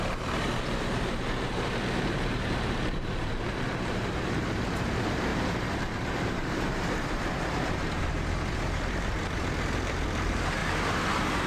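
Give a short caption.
Tractors' diesel engines running steadily as they drive past on the road.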